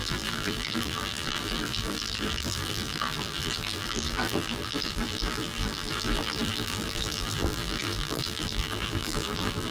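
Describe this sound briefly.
Skin-on pork belly deep-frying in hot oil, its skin already blistered into crackling: a steady sizzle dotted with many small sharp pops and crackles.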